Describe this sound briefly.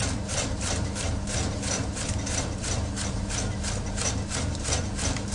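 Electric chip-slicing machine running.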